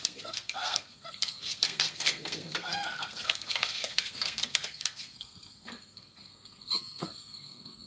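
Two small dogs, a pug among them, scuffling over a plush toy: paws scrabbling and bodies scuffing on a hardwood floor, busy for the first five seconds or so, then sparser with a few sharp clicks.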